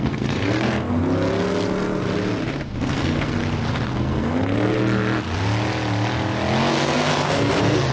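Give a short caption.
Monster truck engines revving hard under racing load, their pitch climbing and dropping again and again as the trucks accelerate and back off.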